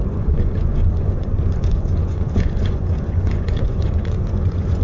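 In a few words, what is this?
bicycle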